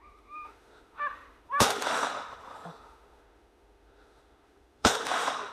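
A flushed duck calling three times, then two shotgun shots about three seconds apart, each with a long echoing tail. The shots miss: the duck was far off and partly behind a tree.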